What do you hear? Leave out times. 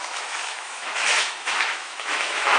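Whitetail deer hide being pulled and torn from the hanging carcass during skinning.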